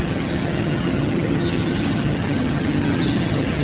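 Steady low machine hum, an even drone without change.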